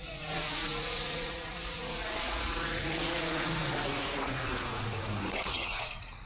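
Eachine E120S small electric RC helicopter flying, its rotor and motor whine growing louder as it comes close, then falling in pitch as it comes down to land. Two sharp clicks about five and a half seconds in as it touches down, then the whine cuts off.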